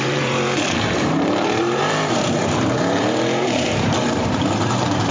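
Lifted mud trucks' engines revving hard under load as they churn through deep mud, the pitch climbing and dropping with the throttle, more than one engine at a time.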